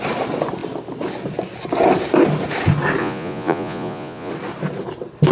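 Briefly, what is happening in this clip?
Hands rummaging through the loose popcorn packing filler inside a cardboard shipping box.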